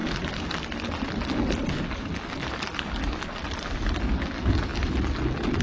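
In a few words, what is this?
thunderstorm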